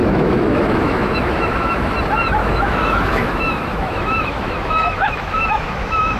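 A flock of birds calling, many short calls a few per second, starting about a second in, over a steady rushing background.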